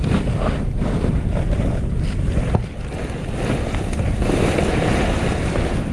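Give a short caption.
Wind buffeting the microphone with rustling and handling of a woven feed sack.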